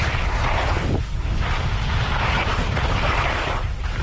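Skis scraping and hissing through chopped-up snow in a run of turns, the hiss swelling with each turn and dipping briefly a little past a second in and again near the end, over heavy wind buffeting on the camera microphone.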